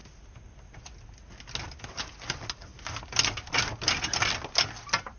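A quick run of sharp metallic clicks and rattles for about three seconds, then one more click near the end, as the lower control arm is let down on a floor jack and the front coil spring unloads.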